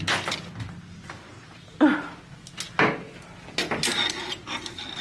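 Handling noise of a camera rubbing against clothing and a dress on a plastic hanger: scattered rustles and a few knocks, over a steady low hum.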